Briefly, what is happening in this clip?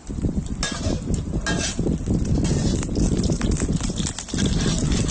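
Kai jeow omelet frying in plenty of hot oil in a wok, sizzling and crackling.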